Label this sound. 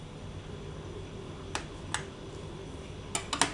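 craft blade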